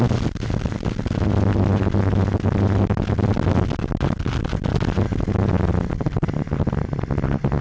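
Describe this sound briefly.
Motorcycle engine heard from the riding bike over heavy wind rush on the microphone.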